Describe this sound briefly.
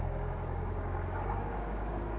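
Mahindra 4x4 jeep's engine running with a steady low rumble.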